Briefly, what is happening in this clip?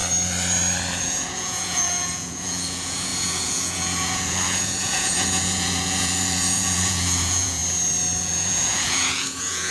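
Radio-controlled model helicopter flying back and forth, its rotors and drive running steadily with a high whine on top. The sound swells and shifts as the helicopter moves nearer and farther.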